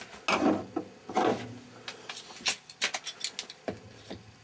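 Hand tool and pipe being handled overhead: two knocks with some rubbing, then a run of light clicks and a sharp knock near the end.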